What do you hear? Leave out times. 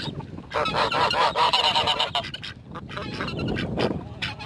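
Domestic geese honking in runs of rapid, repeated calls, with wind rumbling on the microphone.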